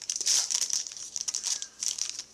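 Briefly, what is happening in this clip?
Foil wrapper of a 2010 Bowman baseball card pack crinkling as it is opened by hand.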